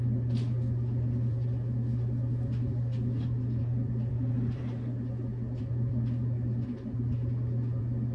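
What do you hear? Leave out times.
A steady low hum runs throughout, with a few light knocks and clicks from the wooden flat-pack TV console being handled.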